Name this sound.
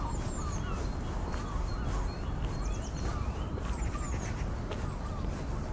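bird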